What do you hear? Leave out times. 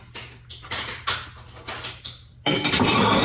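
Light taps and clinks of dishes being handled while washing up.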